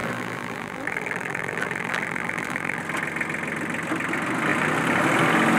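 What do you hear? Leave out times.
Kubota B1600 compact tractor's three-cylinder diesel engine running steadily while its rear rotary tiller churns through the soil.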